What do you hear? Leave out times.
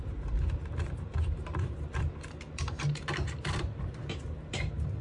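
Irregular small clicks and taps of hands and a screwdriver working on the CPU heat sink and blower fan inside an open Dell OptiPlex ultra small form factor PC, as the heat sink is screwed back down. A faint low hum runs underneath.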